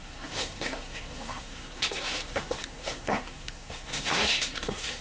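Clothing rustling and irregular bumps and knocks as a person moves about right in front of the microphone, loudest about four seconds in.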